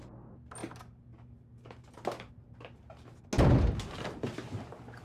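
Footsteps crossing a small room, then a single loud, heavy thump about three and a half seconds in that dies away over a second.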